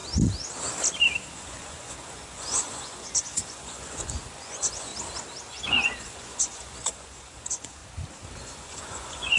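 Birds calling in trees: rapid, high, down-slurred chirps keep going throughout, and a lower call comes back about every four seconds. Two sharp clicks stand out, about three and a half and seven seconds in.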